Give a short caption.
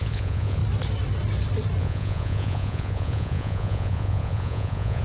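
Outdoor ambience.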